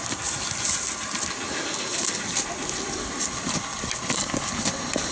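Handling noise from a cardboard model plane: faint rustling over low hiss, with a few sharp clicks, the loudest about four seconds in. Its electric motor is not running.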